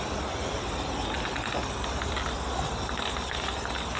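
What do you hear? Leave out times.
Aerosol spray paint can spraying in a steady hiss.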